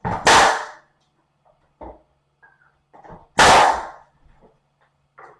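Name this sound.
staple gun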